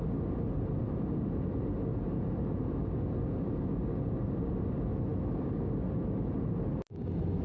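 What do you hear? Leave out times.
Steady cabin noise of a jet airliner in cruise, heard from a window seat over the wing: turbofan engine and airflow rumble with a faint steady hum.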